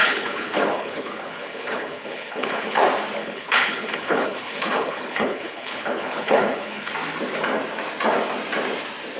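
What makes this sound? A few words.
wooden automaton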